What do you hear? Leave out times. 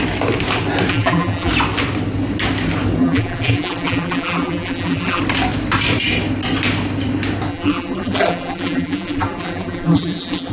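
A raccoon eating dry kibble from a stainless steel bowl: many small crunching clicks and clinks of food against the metal.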